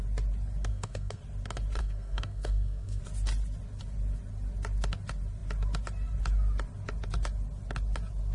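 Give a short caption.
Fingernails tapping quickly on a labelled bottle, close to the microphone: a dense, irregular run of light clicks, like typing.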